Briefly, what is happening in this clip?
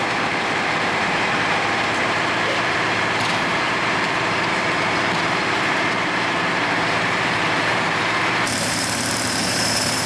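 Case skid steer loader's diesel engine running steadily as the machine works, its bucket pushing and scooping broken pavement.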